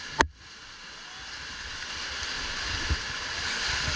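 Rushing, splashing river rapids around an inflatable raft as it is paddled through whitewater, with wind buffeting the microphone. A sharp knock about half a second in is followed by a brief dip, then the water noise builds back up.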